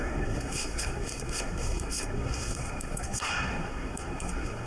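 A hand working an e-bike's handlebar grip and twist throttle, making faint handling noise and small plastic clicks, with one sharper click a little past halfway.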